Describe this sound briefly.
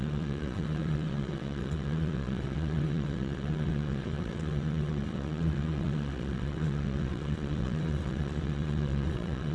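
Steady drone of an Airbus A320's engines and airframe heard from inside the cabin while the plane taxis, with a low steady hum and no change in power.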